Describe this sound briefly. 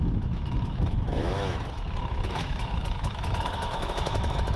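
Dirt bike engine running hard.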